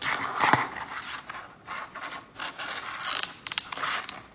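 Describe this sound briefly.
Cardboard box and plastic packaging being handled: scraping, rustling and sharp clicks as a diecast model aircraft's box is opened and its plastic tray slid out, with a plastic bag crinkling.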